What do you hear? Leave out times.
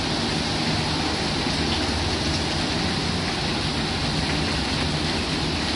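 Heavy rain pouring steadily onto a paved lane, puddles and garden foliage, a dense even hiss.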